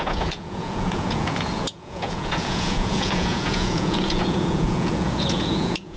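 Rustling and small clicks of electrical cable being handled, its ends worked by hand, over a steady background noise. The sound drops out briefly twice near the end.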